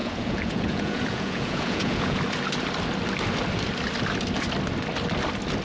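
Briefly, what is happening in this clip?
Wind buffeting the microphone and sea water moving around a small fishing boat: a steady rushing noise.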